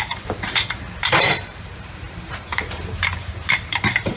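A thin wooden rolling pin rolling out dough on a granite counter, with scattered knocks and clinks, the loudest a little under one and a half seconds in.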